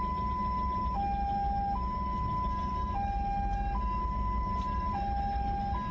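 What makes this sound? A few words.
ambulance siren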